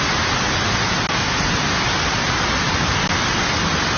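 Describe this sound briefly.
Heavy rain and fast-flowing floodwater making a steady, even hiss.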